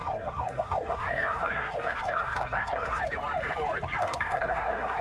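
Police car siren on the fast yelp setting, its tone sweeping rapidly up and down about three times a second, with vehicle engine and road noise underneath during a pursuit.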